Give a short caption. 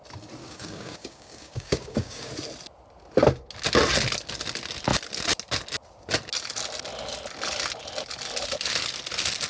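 Thin plastic wrapping crinkling and tearing as shrink-wrap is peeled off a model kit box and the clear plastic bags of kit runners are handled.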